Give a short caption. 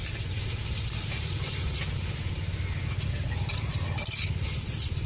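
Metal perforated ladle scraping and clinking at irregular moments against an aluminium cooking pot as soaked basmati rice is added and stirred into soya-chunk masala, over a steady low rumble.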